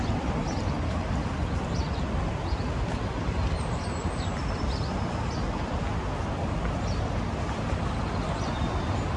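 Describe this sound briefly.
Outdoor street ambience on a walk through a town.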